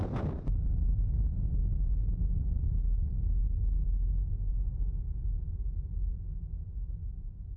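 Boeing 737-800's CFM56 jet engines at takeoff thrust. A loud hiss of jet blast on the microphone cuts off under a second in. It gives way to a deep rumble, muffled as if heard from inside a car, that slowly fades as the jet rolls away.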